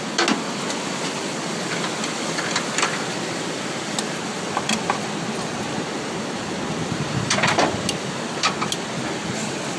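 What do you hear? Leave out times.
Steady wind hiss on the microphone with no engine running. A few sharp clicks and knocks of handling stand out.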